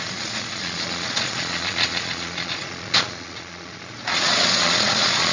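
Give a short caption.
Tractor-driven Hasatsan DP 700 wood chipper running.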